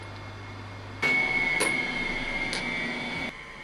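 Two light clicks of machined stainless steel tri-clamp ferrules being set down on a cloth-lined tray, heard over a low hum that gives way about a second in to a steady hiss with a faint high whine.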